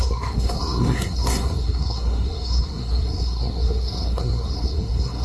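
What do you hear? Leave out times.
Insects chirping outdoors.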